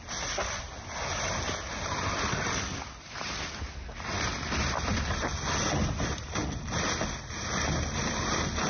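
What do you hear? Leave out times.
Irregular rustling and crunching of thick grass and brush as a 1:10 scale RC crawler pushes its way through it.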